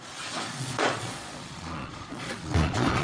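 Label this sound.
cardboard box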